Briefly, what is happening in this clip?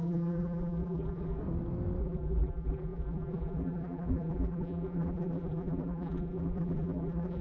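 Suzuki Hayabusa's inline-four engine pulling through the gears while riding, its pitch climbing and dropping back at each upshift, about half a dozen times, under a steady rush of wind noise.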